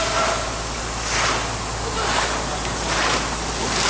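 Muddy water and air blasting up out of a borewell casing as compressed air is forced down the bore to flush it, gushing and splashing in surges about once a second.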